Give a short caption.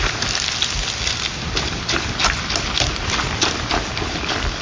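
Cold cooked rice deep-frying in hot oil in a cast-iron pot: a fairly quiet, steady sizzle with many scattered crackling pops.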